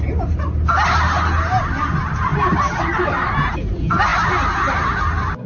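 Shrill, cackling laughter in two long bursts, after a brief warbling tone at the start; it cuts off abruptly about five and a half seconds in.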